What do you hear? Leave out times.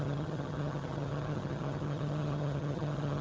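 Light propeller airplane's piston engine and propeller droning steadily in cruise flight, heard from inside the cabin.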